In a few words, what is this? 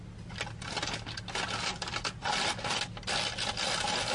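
paper bag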